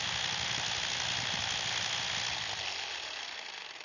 Engine Rev
A very cool revving sound that could be a car, a machine, a chainsaw, or whatever your heart wants it to be!
rev, cool, electric, revving, vehichle, motor, car